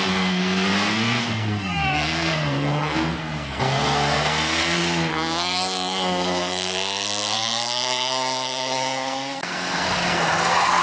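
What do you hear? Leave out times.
Rally car engines revving hard as the cars race past one after another on a stage. Their pitch climbs and drops with each gear change and lift-off.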